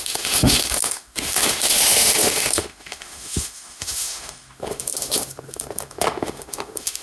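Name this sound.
plastic bag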